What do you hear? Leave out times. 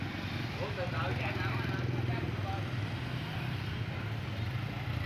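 Yamaha motorcycle engine idling steadily close by.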